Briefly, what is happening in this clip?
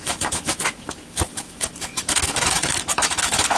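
Kitchen knife chopping on a bamboo cutting board: many quick, irregular taps of the blade on the wood.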